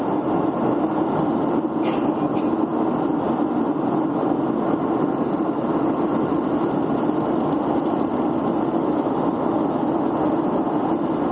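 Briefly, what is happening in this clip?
Steady cabin noise of a jet airliner in flight.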